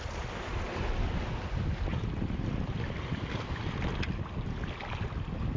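Wind buffeting the microphone as a steady low rumble, with sea waves washing against the rocks. A few short clicks come through about two and four seconds in.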